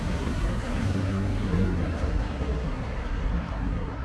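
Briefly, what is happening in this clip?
City road traffic: cars driving past on the street.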